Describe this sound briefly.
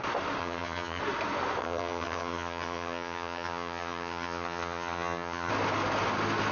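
Vehicle driving on a gravel dirt road.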